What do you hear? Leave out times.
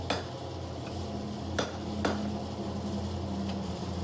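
Hand hammer striking hot steel on a small post anvil to forge a knife blade.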